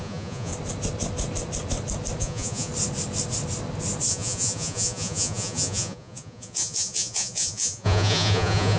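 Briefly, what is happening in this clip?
Flour and baking powder being sifted through a fine metal mesh sieve into a glass bowl.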